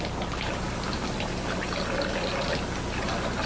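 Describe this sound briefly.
Water running from a faucet in a thin stream, a steady trickle with many small splashes.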